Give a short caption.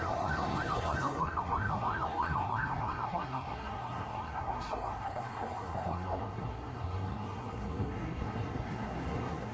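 Steady noise of heavy multi-lane city traffic.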